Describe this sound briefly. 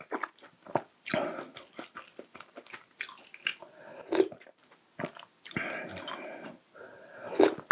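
A person eating close to the microphone.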